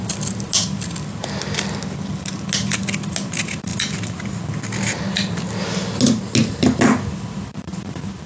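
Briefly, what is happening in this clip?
Scissors snipping.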